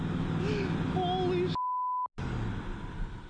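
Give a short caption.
1976 Chevy K10 pickup's engine running steadily at a fast idle, its carburetor holding it up near 3,000 rpm.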